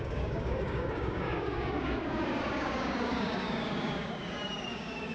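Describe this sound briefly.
An A-10 Thunderbolt II's twin TF34 turbofan engines whine as it flies past, the pitch falling steadily.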